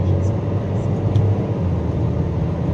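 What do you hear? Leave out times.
A car being driven on the road, heard from inside the cabin.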